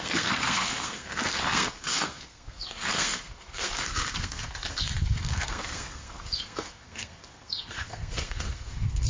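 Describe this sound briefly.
Nylon tent fabric rustling and flapping as a one-man tent's inner is unfolded and spread out, with irregular clicks and knocks from its shock-corded poles being slotted together.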